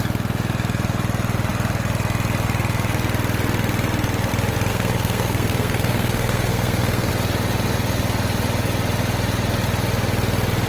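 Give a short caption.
Snapper 1438 LE lawn tractor engine running steadily, with a constant low hum.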